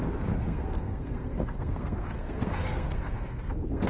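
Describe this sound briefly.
Wind buffeting the microphone of a pole-held camera moving with a skater, mixed with the rumble of 110 mm inline skate wheels rolling over asphalt; a loud, steady noise throughout.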